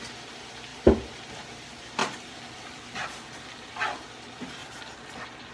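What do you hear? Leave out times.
Ground beef, onions and peppers sizzling in a nonstick skillet as tomato sauce is stirred in, with scattered knocks and scrapes of a spoon against the pan.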